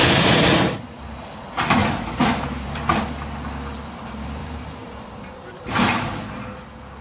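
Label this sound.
balloon burner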